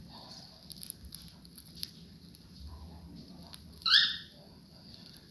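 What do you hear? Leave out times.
Cockatiels pecking and crunching at popcorn on a bedspread, with many small clicks and rustles.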